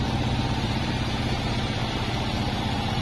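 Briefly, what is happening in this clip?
A 36-inch sawmill band saw running steadily while wadang wood is fed through its blade, cutting along the length of a bark-edged plank. The machine's drone stays even, with no pauses or changes.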